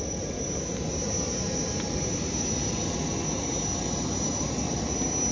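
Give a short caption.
Aircraft jet turbine running steadily: a constant high whine over a low rumble.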